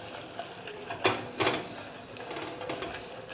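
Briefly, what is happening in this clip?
A slotted spoon stirring dried chiles de árbol in hot oil in a glass saucepan.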